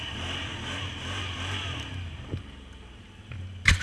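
Can-Am Outlander ATV engine running at low speed, its note rising and falling a little with the throttle and easing off for a moment after a knock about two and a half seconds in. A few loud, sharp knocks close to the microphone come near the end.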